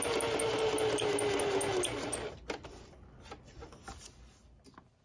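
Electric sewing machine running unthreaded, its needle punching through a paper practice sheet with a steady motor whine and quick regular ticking. It stops about two seconds in. Faint rustles and clicks of the paper sheet being handled follow.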